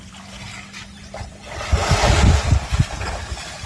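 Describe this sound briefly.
Splashing in shallow muddy floodwater as a child crawls and slides through it on his belly, coming in several bursts over water running across the mud.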